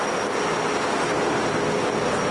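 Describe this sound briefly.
B-17 bomber's four Wright R-1820 Cyclone radial engines running steadily, heard from inside the fuselage as a loud, unbroken drone with a thin high whine over it.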